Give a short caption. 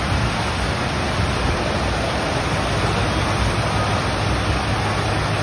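Steady, loud rush of water on a sheet-wave surf simulator: the pumped sheet of water pouring up the padded slope under a bodyboarder.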